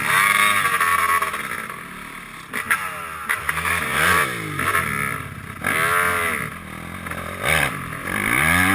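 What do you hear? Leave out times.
Dirt bike engine revving hard, heard close from a helmet camera. The pitch climbs and drops again and again as the rider opens and closes the throttle.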